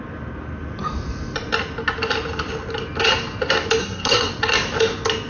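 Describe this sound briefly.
L&R Master watch-cleaning machine switched on and running.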